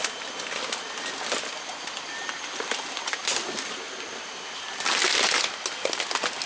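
Leaves and branches rustling and twigs crackling underfoot as people push through dense undergrowth, with one loud brush of foliage about four and a half seconds in, over the steady hiss of a forest stream.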